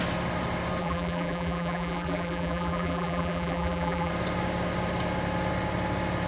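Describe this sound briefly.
Steady mechanical hum of operating-theatre equipment.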